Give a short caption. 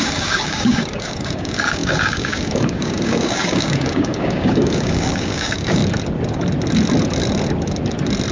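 Steady noise of wind and water on a small fishing boat at sea, with a few knocks.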